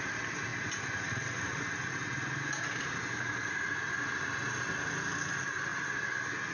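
Steady roadside traffic noise with motorcycles running nearby, a continuous roar with a couple of faint clicks about a half and two and a half seconds in.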